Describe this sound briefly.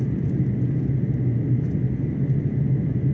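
Steady cabin drone inside an Airbus A330-900neo airliner descending towards landing: engine and airstream noise heard from a window seat beside the wing, deep and even, with a faint high steady whine above it.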